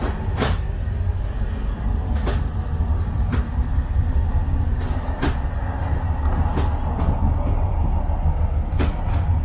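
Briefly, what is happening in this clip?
Low, steady running rumble heard from inside a moving city transit vehicle, with frequent sharp clicks and rattles over it.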